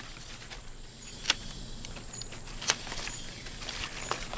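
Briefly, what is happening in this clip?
Hand pruning shears snipping plant stems: a few sharp snips.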